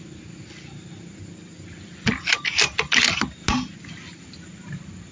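Mechanical clicks and rattles from handling an air rifle: a quick run of clicks for about a second, ending in one sharp, louder click.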